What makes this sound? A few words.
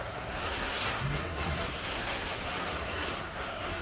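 wind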